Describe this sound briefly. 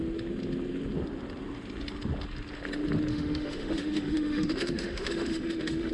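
KugooKirin G3 electric scooter ridden over a rough dirt trail.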